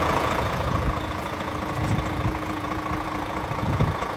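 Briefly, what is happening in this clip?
DAF CF440 truck's 10.8-litre PACCAR MX-11 straight-six diesel idling with a steady hum.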